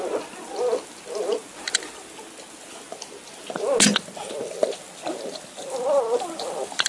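Newborn Portuguese water dog puppies making small, wavering squeaks and grunts while nursing. A sharp click, the loudest sound, comes about halfway through, with two fainter clicks before and after it.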